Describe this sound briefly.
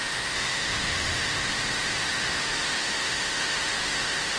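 Big-block Chevrolet V8 of a dirt modified race car running hard on track, heard from the onboard camera: a loud, steady engine noise with a dense rushing hiss over it and no break.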